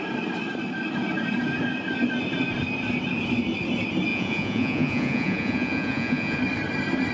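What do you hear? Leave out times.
Regional push-pull train of double-deck coaches, propelled by a DB class 112 electric locomotive, rolling past slowly with its wheels squealing in drawn-out high tones that slide in pitch over a steady running rumble.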